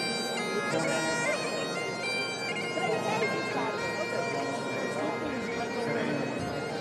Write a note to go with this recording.
Bagpipe on International Whisky Fair Leiden 2009, Zoom H2 recorder